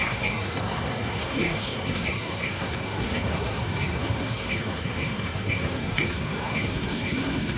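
Night insects chirping: a steady, high-pitched insect trill that fades out about six seconds in, over short chirps roughly twice a second.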